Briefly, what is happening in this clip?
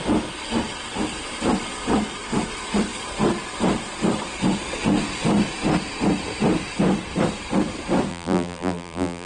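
Steam locomotive pulling away.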